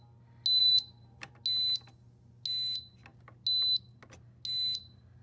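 Circuit-board buzzer in a HomeLabs dehumidifier sounding its water-tank-full alarm: a string of short, high, identical beeps about one a second, over a faint low hum.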